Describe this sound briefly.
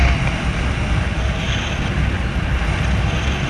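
Airflow buffeting the camera microphone in paraglider flight: a steady low rush of wind noise.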